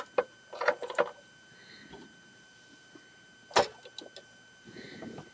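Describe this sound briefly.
Lego plastic pieces clicking and rattling faintly as the built figures are handled and set in place.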